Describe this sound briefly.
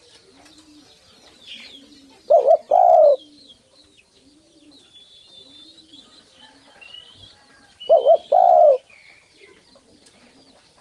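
Spotted dove cooing.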